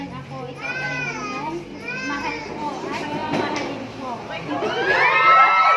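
Women's voices talking. From about five seconds in, a group of women breaks into loud, high-pitched excited squeals and laughter.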